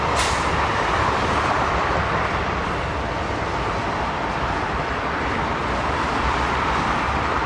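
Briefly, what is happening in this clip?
Freight train passing.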